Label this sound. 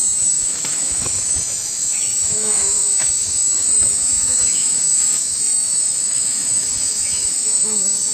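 insects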